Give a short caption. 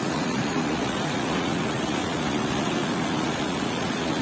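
Loud, steady rush of water spilling through a weir's floodgate and churning into white water below, an even roar with no breaks.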